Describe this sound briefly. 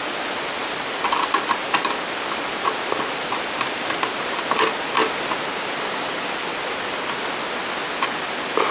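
Scattered light clicks and taps of small parts being handled and fitted on an opened Dell Inspiron 1420 laptop chassis.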